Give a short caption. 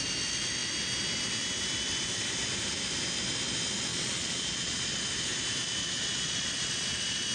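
Jet engine running steadily at high power: a loud, even roar with several high whining tones drifting slightly in pitch.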